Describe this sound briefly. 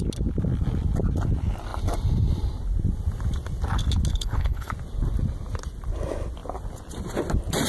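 Outdoor wind buffeting the microphone as an uneven low rumble, with scattered clicks and knocks from the camera being handled.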